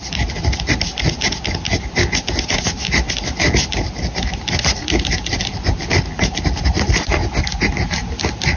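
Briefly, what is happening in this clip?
Pen nib writing Chinese characters on paper: an irregular, unbroken run of short scratching strokes as each character is formed.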